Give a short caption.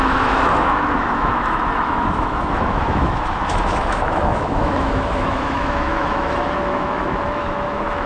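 Riding noise from a Kaabo Wolf King GT electric scooter: wind rushing over the chest-mounted camera's microphone and road noise, with a motor whine whose pitch rises and falls with speed.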